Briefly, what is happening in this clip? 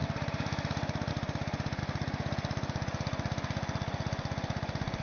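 Sears Suburban 12 garden tractor's Briggs & Stratton engine running steadily under load as it drags three spruce logs through mud.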